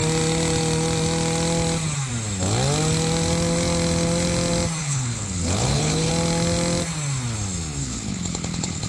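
Makita 20cc brush cutter engine revved hard three times, each burst held for about two seconds before the revs fall away, then settling back to a steady idle near the end. It has just been pull-started and runs smoothly, its throttle response crisp.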